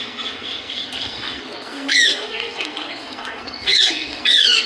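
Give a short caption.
Indian ringneck parakeet calling.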